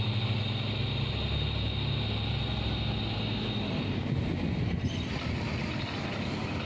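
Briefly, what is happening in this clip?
Hino diesel engine of a log-towing river boat running steadily under load: a low drone with a steady high whine over it and a wash of churning water.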